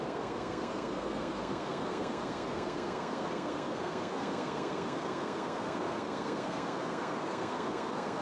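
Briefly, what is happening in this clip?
Shallow mountain stream rushing steadily over boulders and a cobble riffle, one constant, even rush of water.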